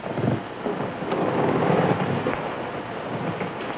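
Rumble and hiss of an old film soundtrack, swelling a little in the middle, with a couple of faint clicks.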